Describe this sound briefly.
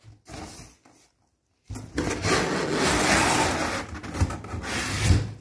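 Cardboard shipping box being handled and opened by hand: rubbing and scraping of cardboard.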